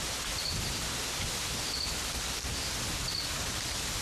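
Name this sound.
ambient noise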